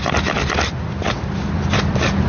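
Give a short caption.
Stone scraper rasping along a thin wooden stalk in fast, repeated strokes, shaping a hand-drill spindle. This follows runs of sharp clicks and cracks from the wood being worked by hand.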